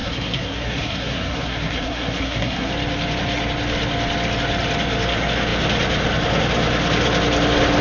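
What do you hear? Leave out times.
Engine of a self-propelled tulip-topping machine running steadily as it drives along the tulip beds cutting off the flower heads, growing gradually louder as it comes closer.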